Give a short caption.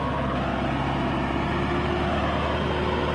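Massey Ferguson 375 tractor's four-cylinder diesel engine running steadily under heavy load while pulling a heavily loaded sugarcane trolley.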